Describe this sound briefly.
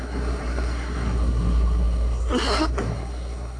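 A motor vehicle passes by on the road.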